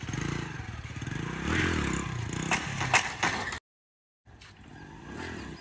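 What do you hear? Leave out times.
TVS Star City 100 cc motorcycle's single-cylinder engine revving up and falling back in repeated surges as it is ridden in wheelies.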